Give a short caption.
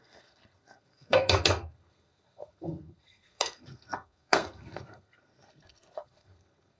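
Wire potato masher pressing boiled potatoes in an aluminium pot: irregular dull knocks and squishes as it strikes down.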